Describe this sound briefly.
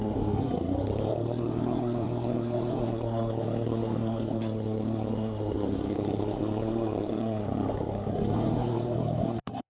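ATV engine running under way, its pitch rising and falling over and over as the rider accelerates and eases off the throttle.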